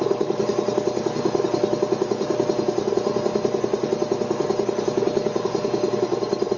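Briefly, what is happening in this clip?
Rebuilt cast-iron piston air compressor pump, belt-driven by a 220-volt electric motor, running steadily with a rapid, even pulsing as it pumps up the tank.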